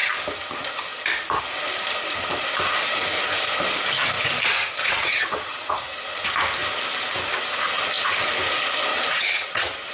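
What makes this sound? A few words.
knife chopping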